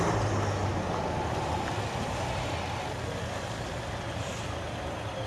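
A motor vehicle engine running steadily, a low hum that is a little louder in the first second.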